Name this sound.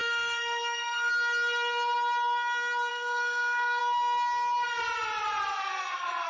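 air-raid siren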